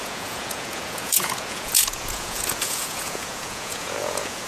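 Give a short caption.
Dry eucalyptus leaves and sticks being handled and arranged on the ground to lay a small fire, rustling, with a few sharp twig snaps.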